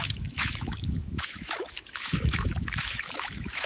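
Irregular wet, splashy footsteps through mud and shallow puddles on a tidal mudflat, with a brief lull about two seconds in.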